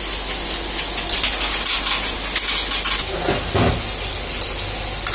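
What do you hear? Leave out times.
Metal fork clinking and scraping against a bowl as it breaks butter into small pieces in a beaten-egg and tomato mixture.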